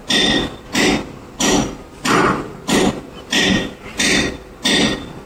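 Kitchen knife sawing back and forth through soft steamed dhokla, scraping on a wooden cutting board: a steady run of short swishing strokes, about three every two seconds.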